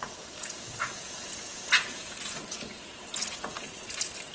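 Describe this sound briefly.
Metal fork stirring and turning moist, seasoned chicken pieces in a nonstick frying pan, with irregular clicks and scrapes of the fork against the pan throughout.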